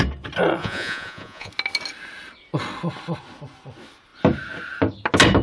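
Knocks and metallic clinks as a car's gearbox rear mount is worked up into place from underneath, levered on a piece of plywood: a string of sharp knocks, a couple of ringing metal clinks about one and a half seconds in, and the loudest knocks near the end.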